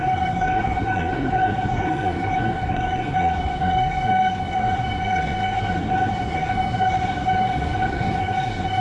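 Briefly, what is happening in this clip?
Level-crossing warning alarm ringing steadily.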